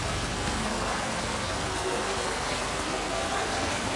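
Heavy rain falling, a steady even hiss with no let-up.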